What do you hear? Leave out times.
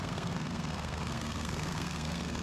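Motorcycle engine running loudly at high revs, its pitch shifting up and down a little.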